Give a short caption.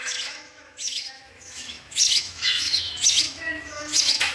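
House sparrows chirping at the nest as the chicks are fed.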